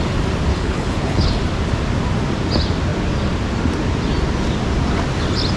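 Steady wind buffeting the microphone over outdoor ambience, with a few short, high bird chirps scattered through it.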